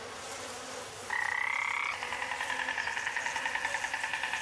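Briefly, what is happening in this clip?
Frogs calling.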